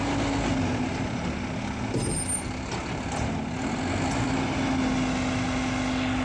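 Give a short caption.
A Mack LEU garbage truck with a Labrie Expert 2000 side-loading body runs with a steady droning tone.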